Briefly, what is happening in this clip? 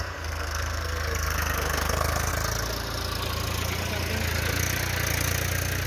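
Eicher 333 tractor's diesel engine running steadily as the tractor pulls a loaded earth trolley past close by.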